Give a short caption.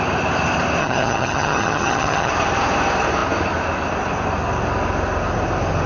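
Freight train behind a KD55 diesel locomotive rolling along the track.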